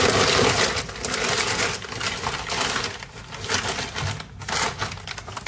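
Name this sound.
plastic bag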